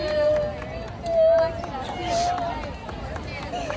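A person crying aloud in long, wavering wails, loudest about one and a half seconds in.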